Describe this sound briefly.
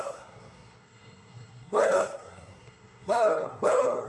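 Pit bull barking: about a dozen short barks, some single and some in quick pairs.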